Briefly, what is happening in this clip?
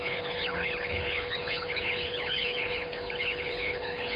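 Many small birds chirping and calling over one another in a dense, unbroken chorus of short high notes, over a steady low electrical hum.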